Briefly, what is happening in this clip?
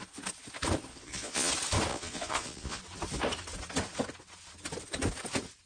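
Plaster and rotted wood being pulled by hand out of a wall, crumbling and dropping in irregular knocks and crackles.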